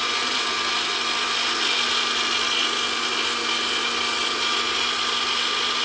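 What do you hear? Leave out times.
Electric blender motor running steadily, pureeing a cooked tomato and onion sauce.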